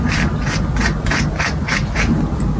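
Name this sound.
scissors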